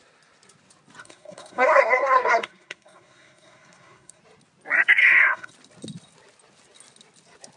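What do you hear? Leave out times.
Great Dane puppies calling out while they play-fight.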